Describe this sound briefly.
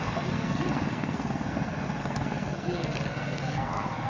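Helicopter flying over, its rotor beating steadily.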